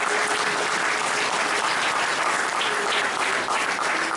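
Audience applauding steadily, dense hand-clapping.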